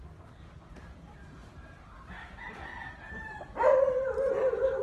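Gamecock roosters crowing: fainter calls from about two seconds in, then a loud, drawn-out crow about four seconds in that lasts about a second and a half.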